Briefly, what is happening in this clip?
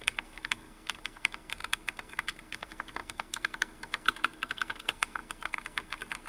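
Discipline 65 mechanical keyboard in a wooden case, fitted with 67 g T1 tactile switches, being typed on: a dense run of individual keystroke clacks, including spacebar and modifier presses, with a few brief pauses.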